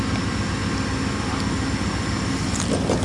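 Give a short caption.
Diesel locomotive idling with a steady low rumble and hum.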